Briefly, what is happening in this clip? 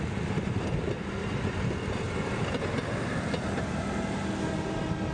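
Low rumble of idling diesel locomotives while a small rail maintenance vehicle rolls along the track, its wheels clicking over the rail joints.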